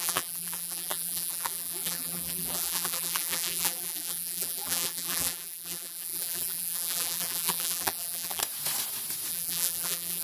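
Thin plastic mailer bag crinkling and rustling as it is snipped open with scissors and handled, a steady run of crackly rustles.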